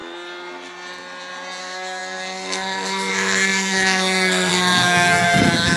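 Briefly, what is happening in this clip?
Small petrol engine of a radio-controlled model plane in flight, a steady drone.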